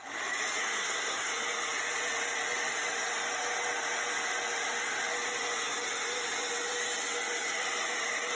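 Handheld hair dryer switching on, reaching full speed within about half a second, then blowing steadily with a faint steady hum from its motor.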